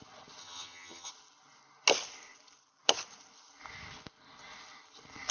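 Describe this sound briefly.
Axe chopping the side branches off a felled western hemlock.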